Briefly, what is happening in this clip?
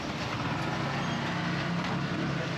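Street traffic noise with a motor vehicle engine running steadily nearby.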